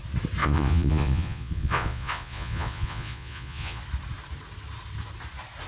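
Bombril steel-wool pad scrubbing a stainless-steel stovetop: a run of irregular scrubbing strokes, loudest about half a second in.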